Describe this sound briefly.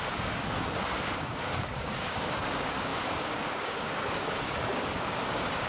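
Sea water rushing and churning along a sailboat's hull and foaming wake in rough, windy sea, with wind buffeting the microphone.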